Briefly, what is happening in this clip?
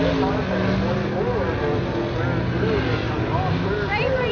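Pure stock dirt-track race cars running at racing speed around the oval, their engines revving up and backing off through the turns. The sound swells several times as cars pass close by.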